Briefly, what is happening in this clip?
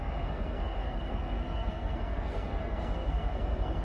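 Container freight train rolling past.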